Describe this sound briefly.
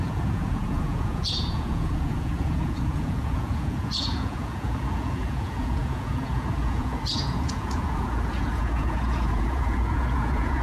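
Early-morning city street ambience: a steady low traffic rumble with small birds chirping now and then.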